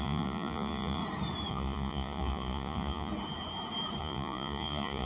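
Inside the cabin of an ENC Axess transit bus, its Cummins Westport L9N natural-gas engine and Voith D864.6 automatic transmission are running, giving a steady low rumble with faint high-pitched whines over it; no air-conditioning fan is running.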